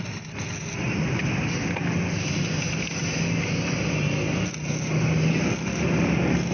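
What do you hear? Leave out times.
Electric arc welding on a motorcycle's steel kick-start lever: a steady crackling hiss over a low hum, with brief dips.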